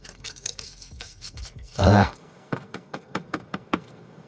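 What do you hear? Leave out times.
Hard, cheap-feeling plastic clicking and rattling as it is handled and tapped.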